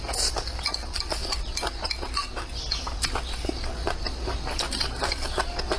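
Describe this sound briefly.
Eating utensils clicking and clinking against a bowl during a meal: many small, quick, irregular ticks, with a steady low hum underneath.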